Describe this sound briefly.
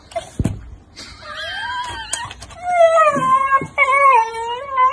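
A long-haired dachshund whining and crying in long, high, wavering whines that slide up and down in pitch. The whines come in several bouts separated by short pauses.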